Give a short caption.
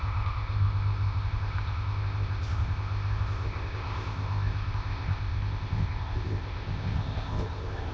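Heavy diesel truck engines running steadily at low speed.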